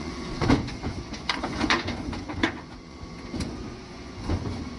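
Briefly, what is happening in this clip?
Dennis Elite 6 refuse truck running with a steady hum while plastic wheelie bins clatter and knock against the Terberg OmniDe bin lift as they are loaded.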